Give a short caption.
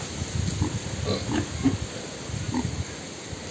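Pig grunting.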